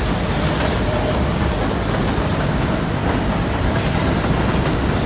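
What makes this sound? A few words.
subway train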